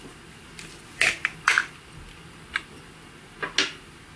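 Rose-shaped lid of a small plastic makeup pot being pulled off: two sharp plastic clicks about half a second apart, then a few fainter clicks and taps.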